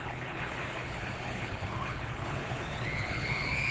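Roller coaster train running along its steel track, a steady rumble, with a high drawn-out squeal coming in near the end as the train passes close.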